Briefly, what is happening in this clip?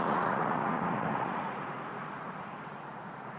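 A car passing by.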